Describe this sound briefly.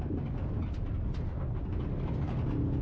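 A motor vehicle's engine running under load.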